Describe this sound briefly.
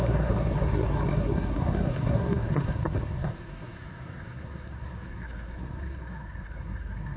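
Mercedes-Benz SLS AMG's naturally aspirated V8 exhaust, heard close at the rear bumper on a drive.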